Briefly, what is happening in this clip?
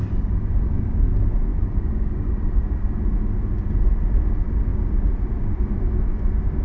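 A Porsche sports car heard from inside the cabin while driving.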